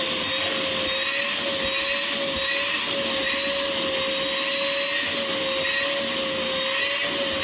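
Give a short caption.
Small wet/dry shop vac running steadily as it extracts cleaning solution from carpet, its pitch wavering slightly as the nozzle works.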